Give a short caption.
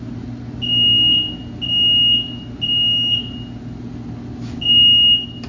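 Ceiling smoke alarm sounding its fire-alarm pattern: loud, high beeps in groups of three with a short pause between groups, four groups in all. It has been set off by kitchen frying, from an alarm that goes off at the least smoke.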